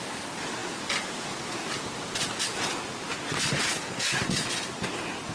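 A child landing on a trampoline mat: two dull thumps of the mat and frame about three and four seconds in, after a few faint ticks.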